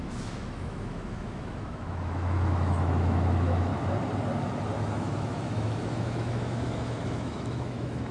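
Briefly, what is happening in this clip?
Road traffic.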